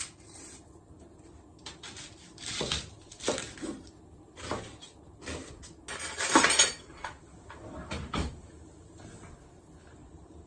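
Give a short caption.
Kitchen cooking sounds: scattered clinks and knocks of pots, pans and utensils on the hob and counter, with some rustling in between.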